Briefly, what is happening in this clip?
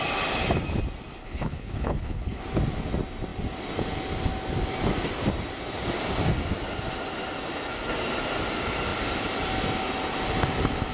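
Boeing 757-200 twin jet engines: a steady, loud jet rumble with a faint whine as the airliner comes in on approach and lands, carrying on through the landing roll.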